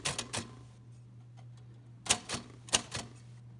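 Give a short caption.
Keys of a 1953 Royal Quiet De Luxe manual typewriter struck one at a time, each typebar hitting the platen with a sharp clack.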